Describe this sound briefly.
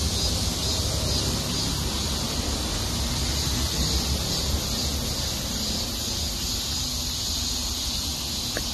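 Steady, high-pitched insect chorus, with a low rumble underneath.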